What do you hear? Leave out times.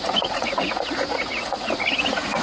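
Chickens clucking and chicks peeping in short high chirps, with a few sharp knocks and a steady high background drone.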